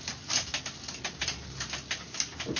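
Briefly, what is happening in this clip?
Bicycle rear wheel spinning on a repair stand with the chain running through the rear derailleur and cassette: a rapid, irregular clicking of chain and cogs.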